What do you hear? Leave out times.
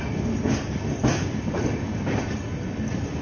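Passenger train coaches running along the track, heard from an open coach door: a steady rumble with irregular clickety-clack of the wheels over rail joints.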